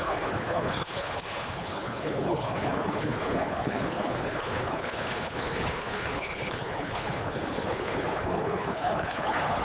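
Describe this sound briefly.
Table tennis balls ticking off bats and tables in a large, echoing hall, over a steady babble of many voices.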